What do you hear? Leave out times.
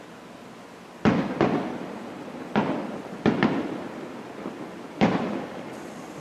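Aerial firework shells bursting.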